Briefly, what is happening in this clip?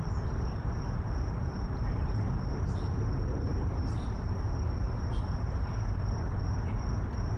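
An insect trilling steadily at one high pitch, unbroken throughout, over a low steady outdoor rumble.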